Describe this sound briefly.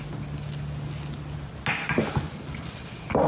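Wooden rolling pin rolling out bread dough on a wooden board.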